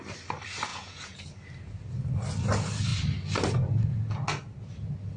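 Sheets of paper being moved and shuffled on a desk: faint rustling with a few light taps and clicks, busiest in the middle.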